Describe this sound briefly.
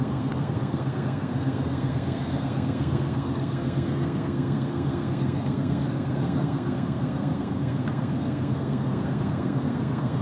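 Heavy truck driving at steady speed: a constant low engine drone with tyre and road noise.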